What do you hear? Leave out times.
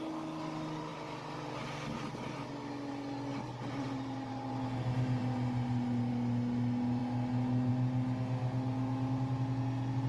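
A nearly 3,000-horsepower 6.7-litre diesel truck engine running hard under load on a chassis dyno. It holds one sustained, loud engine note that sags a little.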